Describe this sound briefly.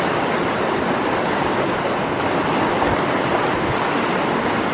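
Steady rush of flowing water: muddy canal water gushing out of a culvert.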